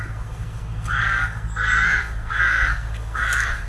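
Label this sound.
crow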